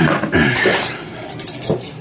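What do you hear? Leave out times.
Workbench handling noises: a few sharp clicks and knocks.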